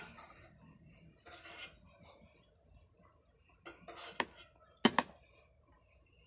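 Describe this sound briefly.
Metal spoon and fork clinking and scraping against a plate while eating, a scattering of sharp, irregular clinks.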